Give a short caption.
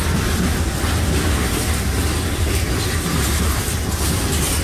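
CN freight train rolling past, its cars making a steady heavy rumble with scattered clicks of wheels over the rails.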